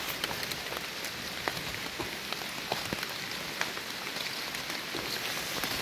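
Steady rain falling in woodland: an even hiss sprinkled with many small, sharp ticks of drops.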